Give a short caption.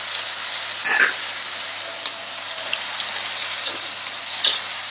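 Potatoes, peas and masala sizzling steadily in a kadhai as shredded cabbage is tipped in, with a few sharp clicks from the pan.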